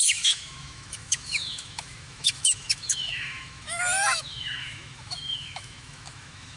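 Several sharp clicks in the first three seconds, the loudest right at the start. Then, about four seconds in, a short wavering high-pitched animal call, over a steady low hum.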